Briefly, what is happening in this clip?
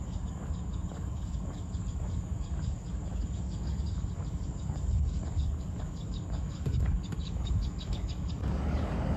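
Insects calling in tropical greenery: a steady high-pitched drone.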